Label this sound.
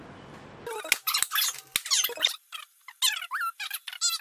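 whiteboard marker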